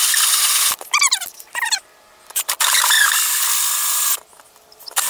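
Cordless drill driving a 2 3/8-inch hole saw into a wooden board, cutting in two bursts of about a second and a half each with short stops between.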